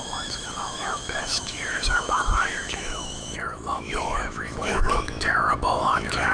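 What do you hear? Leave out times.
A person whispering in short, breathy phrases.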